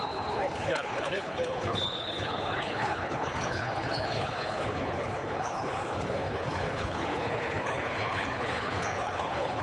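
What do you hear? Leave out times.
Basketball game in a gym: steady crowd chatter with a ball bouncing on the hardwood court, and a few brief high-pitched squeaks.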